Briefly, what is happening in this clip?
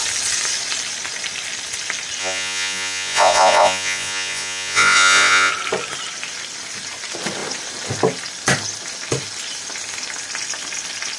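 Chapli kebabs and eggs frying in hot oil on a large flat tawa griddle.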